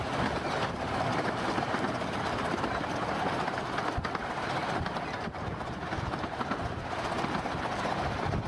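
15-inch gauge miniature steam train running: a steady rumble of carriage wheels on the rails mixed with air rushing past the open window.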